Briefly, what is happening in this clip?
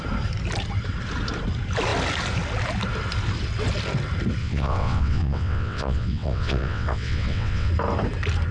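Steady low rumble aboard a fishing boat.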